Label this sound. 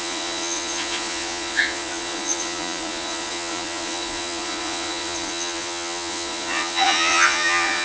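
machine hum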